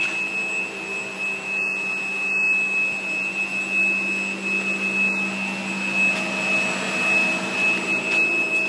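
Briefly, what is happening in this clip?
A 2002 Volvo S80, switched off, giving off a steady high-pitched whistle.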